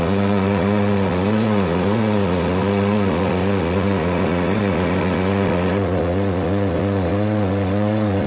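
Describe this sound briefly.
A CFM Shadow microlight's two-stroke engine running at a steady pitch.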